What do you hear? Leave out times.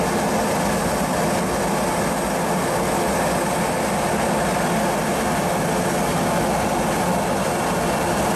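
Airbus A321 jet engines at takeoff thrust, a steady rushing noise as the airliner makes its takeoff roll and climbs away.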